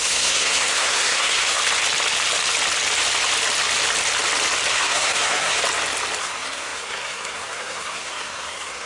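Hot oil sizzling in a pan as okra and spices fry: a steady hiss that starts suddenly, is loudest about a second in and dies down through the second half.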